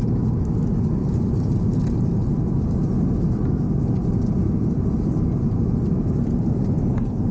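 Airbus A350-900 cabin noise in flight: a steady low roar of airflow and engines, unchanging throughout.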